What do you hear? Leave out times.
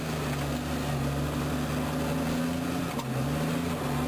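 Farm tractor groomer's engine running steadily under load while pulling a trail-grooming drag, heard from inside the cab. Its pitch rises and falls a few times.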